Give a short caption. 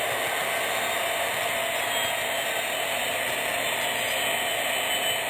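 HO scale model freight cars rolling past on the track, a steady whir of small wheels running on the rails.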